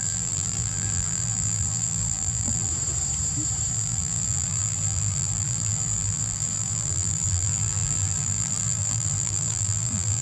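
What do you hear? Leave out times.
Steady, high-pitched drone of insects, unbroken throughout, over a low rumble.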